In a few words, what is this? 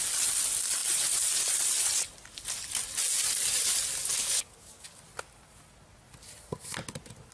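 leaves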